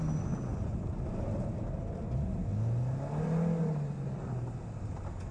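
Subaru WRX STI rally car's turbocharged flat-four engine under way, its pitch climbing about two and a half seconds in and falling away again toward the end.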